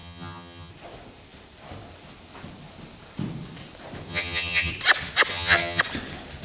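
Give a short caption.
A loose horse moving about a sand arena.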